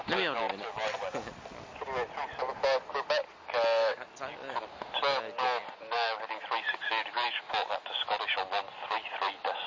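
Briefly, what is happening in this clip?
Air traffic control radio chatter from a handheld airband scanner's speaker: tinny, thin voices in long stretches of transmission.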